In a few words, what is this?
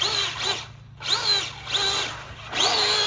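RC car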